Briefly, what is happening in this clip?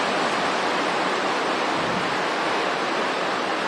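Hurricane wind and driving rain: a steady, unbroken rush of noise that neither builds nor drops.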